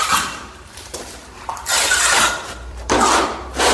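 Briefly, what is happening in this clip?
Plasterer's steel trowel scraping white set finishing plaster off a hawk and across a wall in irregular strokes, with knocks and footsteps on a concrete floor.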